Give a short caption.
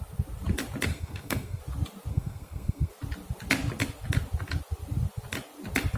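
Keys of a Casio fx-991ES scientific calculator being pressed one after another as an expression is entered: about twenty light, irregularly spaced clicks over a faint low rumble.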